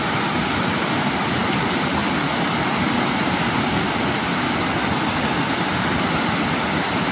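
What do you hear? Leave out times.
Steady rushing of river water tumbling over rocks and small rapids.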